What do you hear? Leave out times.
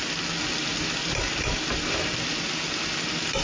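Diced onion, pepper and tomato sizzling steadily in a frying pan, while a knife cuts raw fish fillets on a ceramic plate, the blade striking the plate in four sharp clicks.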